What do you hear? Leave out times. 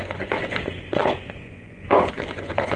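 A utensil stirring a thick glue-and-baking-soda slime mixture in a bowl: irregular scrapes and clicks against the bowl.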